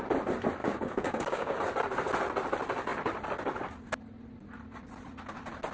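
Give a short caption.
Aviation snips cutting galvanized sheet metal.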